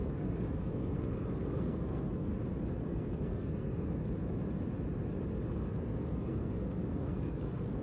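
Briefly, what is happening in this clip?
Airbus A320 jet engines heard from inside the cabin, spooling up to takeoff power.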